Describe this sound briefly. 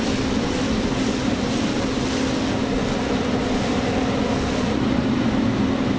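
A steady ventilation fan drone in a restaurant kitchen, with a few scrapes and taps of a ladle and metal spatula on a flat-top griddle as dosa batter is spread and chili paste is worked over it.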